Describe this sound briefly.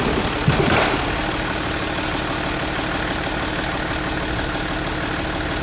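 Toyota Land Cruiser HJ60's diesel engine running steadily while it drives its PTO winch.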